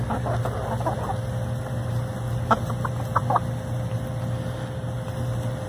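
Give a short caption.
A flock of chickens clucking and calling softly while they feed.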